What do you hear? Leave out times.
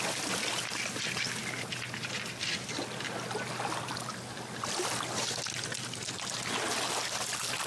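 Water sloshing and splashing in irregular surges as golden retrievers wade and dunk their heads in shallow water.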